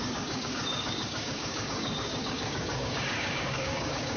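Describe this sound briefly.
PVC profile extrusion line running, with its perforating unit punching holes in the moving profiles: a steady, fast-repeating mechanical noise.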